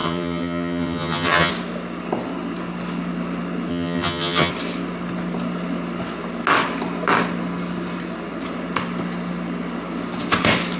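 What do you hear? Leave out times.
Serrated kitchen knife cutting through potato and knocking on a plastic cutting board: about a dozen irregular sharp knocks, some in quick pairs, over a steady low hum.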